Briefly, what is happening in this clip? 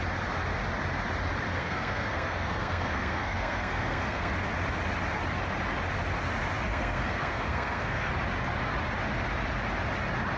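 Steady roar of ocean surf breaking on a sandy beach, with a low rumble of wind on the microphone.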